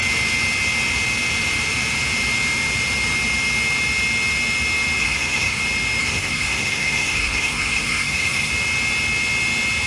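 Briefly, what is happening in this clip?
Jet engine of the AfterShock jet-powered fire truck running loud and steady with a high whine.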